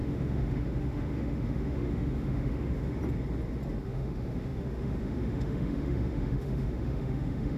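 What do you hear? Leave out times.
Semi-truck's diesel engine and tyre noise while driving on the highway: a steady low rumble with no let-up.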